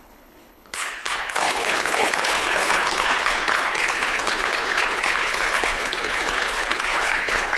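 Audience applause breaks out suddenly about half a second in and goes on steadily.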